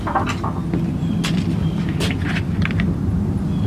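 A few light clicks and knocks as hard plastic digester parts are handled, over a low steady hum.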